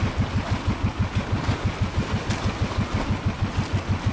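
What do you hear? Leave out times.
Small outrigger boat's engine running steadily under way, with a fast, even chugging pulse, over the rush and splash of water along the hull and outriggers.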